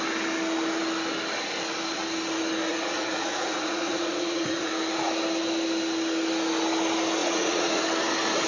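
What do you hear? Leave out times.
Electric hand mixer running steadily, a constant motor hum, its beaters churning homemade soap batter of used frying oil, caustic soda and detergent in a plastic basin as the mix begins to thicken.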